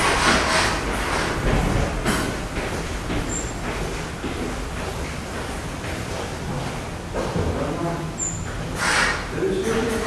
taormina, villa nettuno - dining area
mysterious hotel, in questionable shape, patina of former glory. the old lady works in the kitchen.
Taormina ME, Italy, 25 October 2009